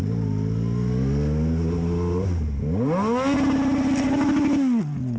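Motorcycle engine accelerating: the revs climb for about two seconds, drop briefly at a gear change, then rise sharply and hold high before easing off near the end.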